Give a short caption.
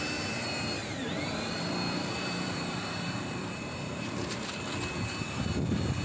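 Steady machine running noise with a high whine.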